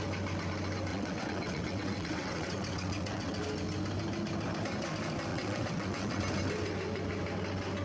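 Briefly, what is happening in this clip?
Hydraulic excavator's diesel engine running steadily, with faint wavering tones above the low engine hum.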